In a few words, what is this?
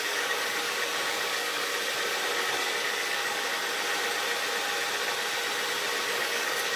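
milling machine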